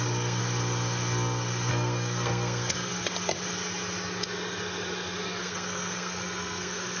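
Mains hum and hiss from a homemade CB-band crystal radio set: a steady buzzing hum of stacked low tones over static. About three seconds in the strongest hum tones drop away, with a few short clicks.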